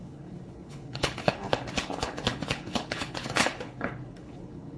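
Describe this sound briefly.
A deck of tarot cards being shuffled by hand.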